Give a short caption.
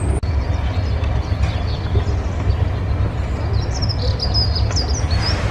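Class 31 diesel locomotive idling with a steady low rumble from its English Electric engine.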